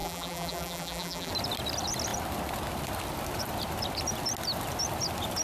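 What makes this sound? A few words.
songbird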